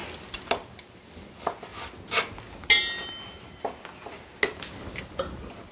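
A kitchen knife cutting segments out of a pink pomelo on a wooden cutting board: light, irregular taps and knocks of the blade on the board, one with a brief metallic ring about three seconds in.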